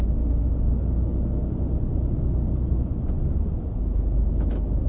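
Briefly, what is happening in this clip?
Steady low engine and road rumble heard inside the cab of a Mercedes-Benz Actros 1848 truck cruising on a highway.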